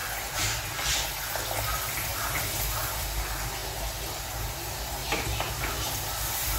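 Spinach puris deep-frying in hot oil in a kadai: a steady, soft sizzle, with a few light taps of the wooden spatula against the pan.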